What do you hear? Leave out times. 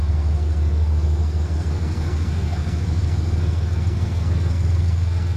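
Amtrak Empire Service passenger train departing.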